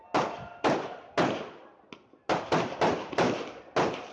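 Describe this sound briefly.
Aerial fireworks shells bursting in a continuous barrage.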